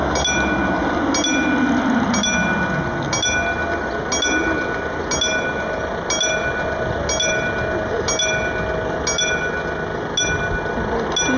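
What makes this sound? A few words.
crossing bell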